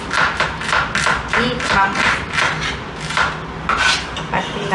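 Kitchen knives chopping vegetables on cutting boards: irregular sharp knocks of the blades striking the boards, about two or three a second.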